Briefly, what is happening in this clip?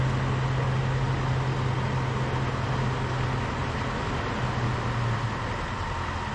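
A single thump.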